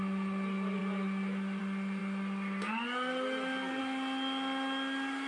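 Marco 250-watt countertop blender running with its jar empty, a steady motor whine. About three seconds in there is a button click and the whine steps up in pitch and holds as the motor switches to a higher speed.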